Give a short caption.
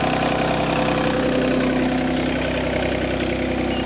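Yanmar 3TNE82A three-cylinder diesel engine of a John Deere 3215B fairway mower starting up: a couple of short high beeps.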